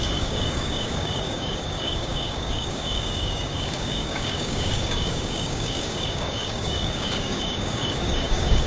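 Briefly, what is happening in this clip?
Crickets chirping in a night chorus: one unbroken high trill and, just below it, a regular pulsed chirp, over a soft low rumble.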